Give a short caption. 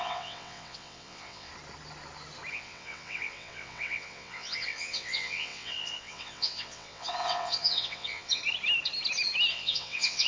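Small birds chirping and singing in quick high trills, busier at times and sparser in between, with a short lower call that comes back a few times.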